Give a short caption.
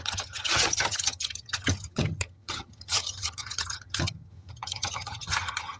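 Unboxing of modeling clay by hand on a tabletop.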